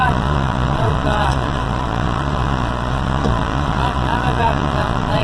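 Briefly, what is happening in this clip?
A car engine idling: a steady low hum throughout, with faint, indistinct voices over it now and then.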